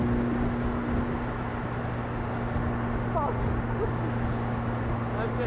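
Ariel Atom 3.5's supercharged 2.0-litre Honda four-cylinder engine cruising at steady revs, a constant drone mixed with wind and road noise in the open cockpit.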